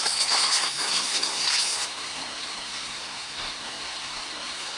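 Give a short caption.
A high-pressure car-wash spray gun hissing in long bursts with short breaks as it is played over the car's glass and bodywork.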